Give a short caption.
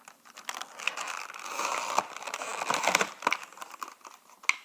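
A toy figure's box and plastic packaging being opened by hand.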